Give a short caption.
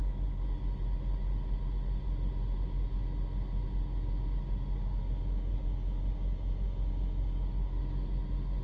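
Lamborghini Huracán's V10 idling steadily, heard from inside the cabin.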